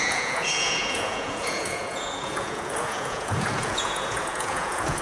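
Table tennis balls clicking off bats and tables during rallies at several tables, with repeated short high squeaks and a dull thump about three and a half seconds in.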